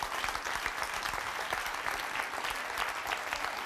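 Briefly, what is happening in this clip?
Studio audience applauding: a dense, steady patter of many people clapping.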